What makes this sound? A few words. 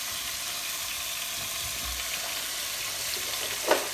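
frying pan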